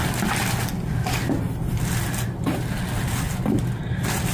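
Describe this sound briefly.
Rustling and crinkling of clothing and its packaging as garments are handled and pulled out of a cardboard box.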